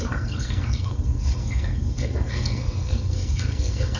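Water swishing faintly as salt is stirred with a ladle in a stainless steel stockpot, dissolving it for a dye bath, with a few light splashes and ticks over a low steady hum.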